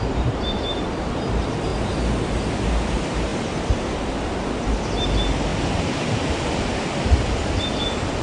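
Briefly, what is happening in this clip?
Outdoor garden ambience: a steady breeze with low wind rumble on the microphone and faint, high bird chirps in quick series.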